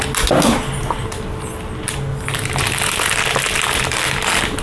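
Clear plastic wrapping crinkling and crackling with scattered sharp clicks as it is pulled off a small toy pressure cooker.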